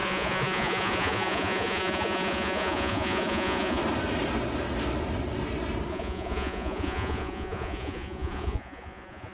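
Twin-engine Airbus A321 airliner climbing out after takeoff: loud, steady jet engine noise with a deep rumble, slowly fading as the aircraft draws away. The sound cuts off abruptly about eight and a half seconds in, leaving a much quieter background with a faint swell of distant jet noise.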